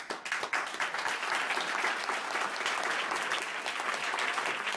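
An audience applauding; the clapping starts abruptly a moment in and carries on steadily.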